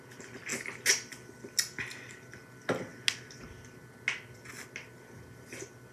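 Soda being drunk from aluminium cans: a scattering of short, quiet gulps, slurps and clicks from swallowing and the can at the lips.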